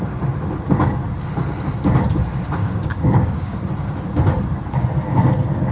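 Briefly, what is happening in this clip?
Running noise inside the passenger car of the Panda Kuroshio, a JR electric limited express train under way.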